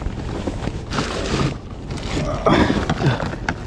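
Handling noise as a large flathead is shifted on a plastic measuring mat: rustling and light knocks, with a louder knock about two-thirds of the way through.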